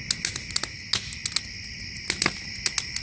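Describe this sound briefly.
Wood fire crackling, with many sharp, irregular pops and snaps from burning split logs. Behind it is a steady high trill of night insects.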